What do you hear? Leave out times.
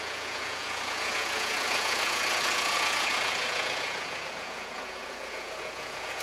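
Kubota MZ755 tractor's diesel engine running steadily.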